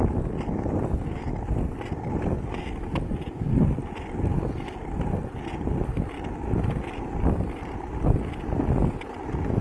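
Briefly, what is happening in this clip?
Ripstick casterboard wheels rolling over pavement in a continuous low rumble that surges and dips, mixed with wind buffeting the microphone as the rider moves.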